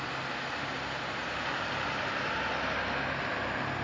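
Road traffic passing close: a bus pulling away while CNG auto-rickshaw and motorbike engines run by, a steady mix of engine hum and tyre noise that grows a little louder in the second half.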